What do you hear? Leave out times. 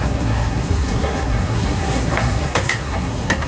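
Egg and noodles frying in a large wok, with a steady sizzle.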